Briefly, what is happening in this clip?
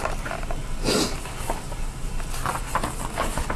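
A paper picture book being handled as a page is turned: a few short, soft rustles of paper, over a faint steady hum of room tone.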